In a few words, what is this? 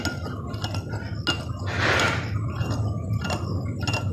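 spoon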